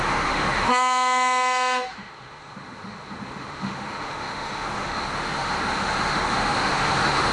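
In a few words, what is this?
fire engine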